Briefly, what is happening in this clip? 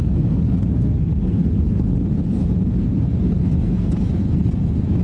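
Steady, loud cabin noise of an airliner descending to land, engines and rushing air heard from inside the cabin.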